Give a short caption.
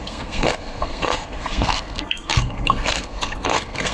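Close-up chewing and crunching of frozen shaved ice with passion fruit: a quick, uneven run of crisp crunches as the ice is ground between the teeth.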